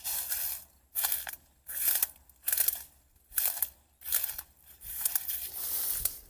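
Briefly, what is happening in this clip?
Bare footsteps crunching through dry leaf litter at a walking pace, about ten steps with short quiet gaps between them.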